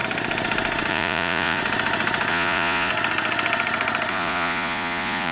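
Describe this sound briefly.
Single-cylinder diesel engines of two-wheel walking tractors chugging steadily under load while pulling loaded trailers through mud.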